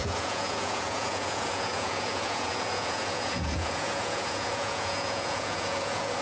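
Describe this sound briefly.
Bosch BGS21X320 bagless canister vacuum cleaner running steadily with a faint whine over its airflow noise, its bare hose wand sucking socks off the floor.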